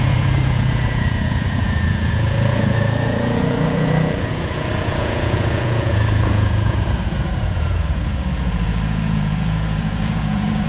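Motorcycle engine running at low, fairly steady revs, its note drifting down and then rising slightly again.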